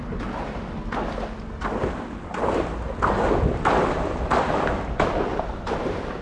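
Footsteps on a water-filled tube walkway covered in plastic sheeting: a dull thud with each step, evenly spaced at about three steps every two seconds.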